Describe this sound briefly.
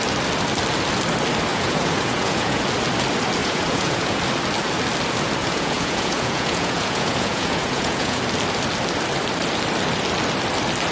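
Rain falling steadily on wet pavement and puddles: an even, unbroken hiss of many drops, strongest in the upper range.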